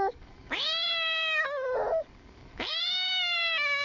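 Domestic cat meowing. The tail of one meow is followed by a meow about a second in, then a long, drawn-out meow starting about three seconds in.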